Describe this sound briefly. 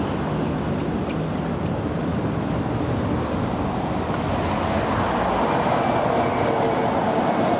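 Steady street traffic noise.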